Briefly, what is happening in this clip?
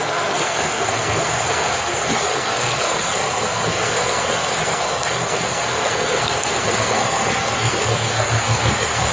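Shallow river flowing over and around rocks: a steady rushing of water.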